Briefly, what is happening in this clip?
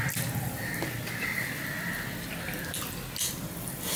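Eating rice and snake gourd fry by hand: fingers mixing the food on a steel plate, and chewing with scattered sharp mouth clicks.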